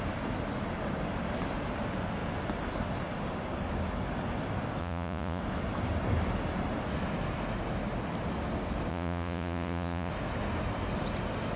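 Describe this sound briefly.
Steady low rumble of a passing coastal cargo ship's diesel engine under a rushing wash of water and wind.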